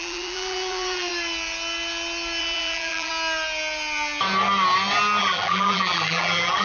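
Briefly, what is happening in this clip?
Angle grinder cutting steel.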